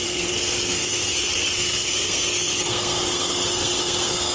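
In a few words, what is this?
belt grinder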